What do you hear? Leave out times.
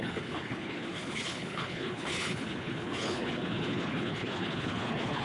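Container freight wagons rolling past: a steady rumble of steel wheels on rail with repeated clacks over the rail joints.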